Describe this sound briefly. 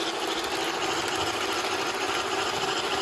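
HO-scale model steam locomotives (MTH and Bachmann GS-4 #4449) running on the layout's track: a steady mechanical running noise of motors and wheels on rail.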